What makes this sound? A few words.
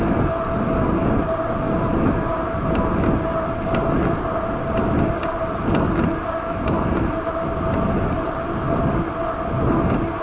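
bicycle riding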